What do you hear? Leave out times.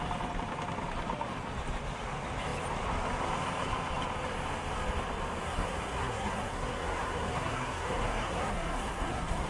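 Heavy diesel engines of earthmoving machinery, dump trucks and a bulldozer, running steadily under load, with a few faint wavering whining tones over the engine noise.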